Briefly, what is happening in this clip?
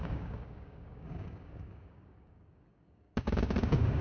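Aerial firework shells bursting in a dense, continuous barrage, the closing salvo of a display.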